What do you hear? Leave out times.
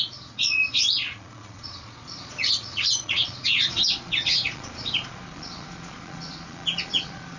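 Small birds chirping in rapid high bursts, on and off.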